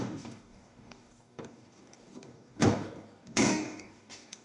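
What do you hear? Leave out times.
Irregular knocks, scrapes and rustling as wiring is pulled out through the fibreglass-insulated wall of a thermal test chamber, about six separate clunks.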